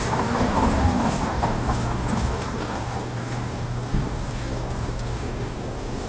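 Street ambience: a steady low traffic hum, swelling briefly near the start as a vehicle passes, with light scattered clicks of footsteps on the sidewalk.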